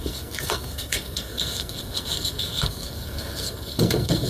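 Hands handling and pressing a curved strip of lightweight chipboard and cardstock, making scattered light rustles, taps and clicks, with a small cluster of them near the end.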